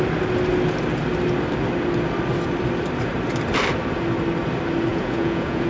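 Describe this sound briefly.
Cabin noise of an Airbus A319 heard beside the wing during landing: a steady rush of engine and rolling noise under a humming tone.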